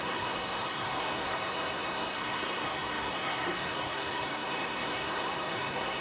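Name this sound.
train horn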